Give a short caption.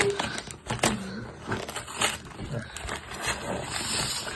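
Christmas wrapping paper crinkling and tearing as a present is unwrapped, in a string of short crackles.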